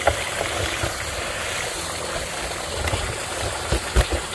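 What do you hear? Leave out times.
Water trickling steadily into the mouth of a corrugated metal drain pipe partly clogged with beaver-dam sticks and debris, with a few faint knocks.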